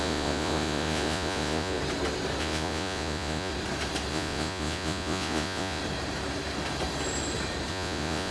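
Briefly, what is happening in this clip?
Freight train of tank cars and covered hoppers rolling past close by: a steady noise of steel wheels running on the rail, clicking over the joints.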